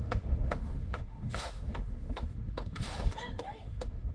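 Steel spade scraping and scooping into a pile of sand, with sharp gritty scrapes and a longer hissing scrape about one and a half seconds in. Voices are heard in the background from about three seconds in.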